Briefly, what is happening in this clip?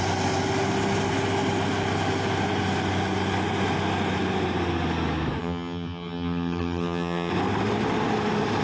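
Caterpillar D6R XL bulldozer's diesel engine running steadily under working load.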